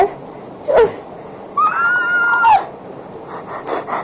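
A woman shouts 'let go' and then lets out a long, high-pitched squeal about a second long during a hair-pulling play fight, followed near the end by quick, breathy gasps.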